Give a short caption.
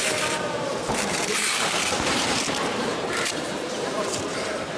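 Indistinct voices and chatter in a large sports hall.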